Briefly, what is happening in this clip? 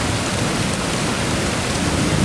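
Thunder rumbling in long, slow rolls over steady rain.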